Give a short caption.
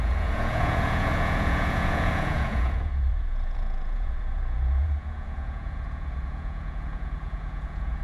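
Rotax 912 flat-four engine of a PS-28 Cruiser light aircraft running steadily.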